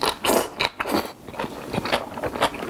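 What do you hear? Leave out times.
Close-miked mukbang eating: a person chewing a mouthful of spicy whelk and somen noodles, with a steady run of wet, crunchy chewing clicks.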